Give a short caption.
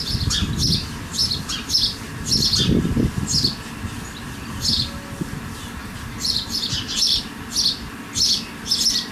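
House sparrow chirping.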